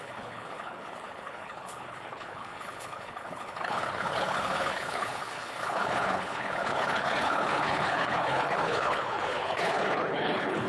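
Scania P380 tipper truck's diesel engine running while the body is raised to dump sand. The engine grows louder about three and a half seconds in as the truck works. A single short, sharp sound with a brief hiss comes near the end.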